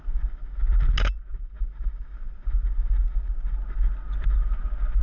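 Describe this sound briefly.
Wind buffeting a helmet camera's microphone as a mountain bike rolls fast down a dusty gravel trail, with a steady rumble of tyres and rattling.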